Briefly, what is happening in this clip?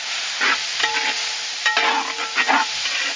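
Long stainless-steel ladle stirring sliced onions frying in oil in a large metal pot, over a steady sizzle.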